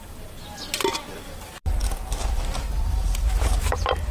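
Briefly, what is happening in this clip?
Cleaver chopping on a round wooden chopping board.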